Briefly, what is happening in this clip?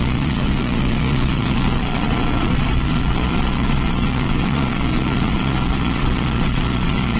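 Fire truck engine idling steadily, a low even hum with a thin steady high tone running under it.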